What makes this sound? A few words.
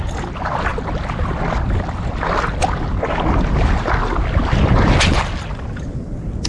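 wind noise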